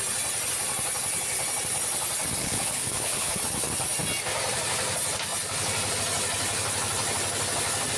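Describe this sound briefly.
Engine-driven band sawmill running steadily while its blade saws teak logs into boards.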